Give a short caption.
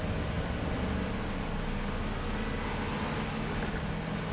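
Ford shuttle bus under way: engine and road noise, the engine note rising and falling as the bus speeds up and slows, with a few brief knocks and rattles.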